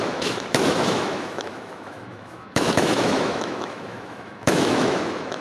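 Firecrackers going off: four sudden bursts, each trailing into crackling that fades away over a second or two.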